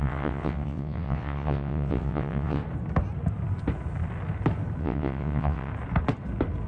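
Aerial fireworks going off in quick succession: many sharp bangs, irregular and two or three a second, over a steady low rumble.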